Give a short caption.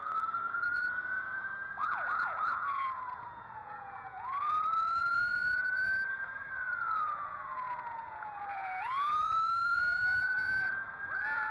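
Police motorcycle sirens, loud and overlapping.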